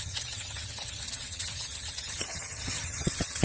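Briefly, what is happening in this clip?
Onions and spices sizzling in hot oil in an iron kadai, with a metal spatula scraping through the mixture and a few sharp taps against the pan.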